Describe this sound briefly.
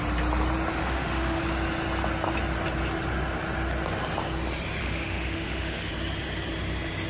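Slow-moving tie work train rolling past close by.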